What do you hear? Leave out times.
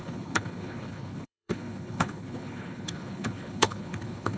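Laptop keyboard being typed on: faint, irregular key clicks over a low steady hum.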